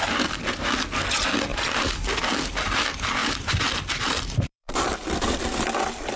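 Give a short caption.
Ice being bitten and chewed close to the microphone.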